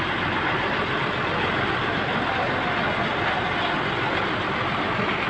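Steady outdoor street noise with a vehicle engine idling under it.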